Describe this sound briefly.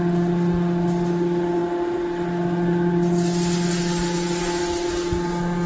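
Hydraulic scrap-metal briquetting press running, its hydraulic unit giving a steady hum with loud hissing bursts and scattered metallic knocks.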